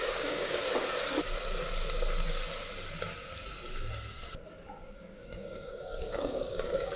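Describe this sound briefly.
Chopped onions sizzling in hot oil with mustard seeds and curry leaves in an open pressure cooker, stirred with a spatula that scrapes and taps the pot now and then.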